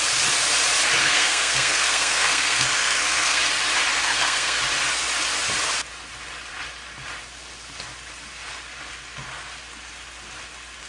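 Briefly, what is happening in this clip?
Stir-fry of cabbage, onion and carrot strips with udon noodles sizzling in a hot wok as it is stirred.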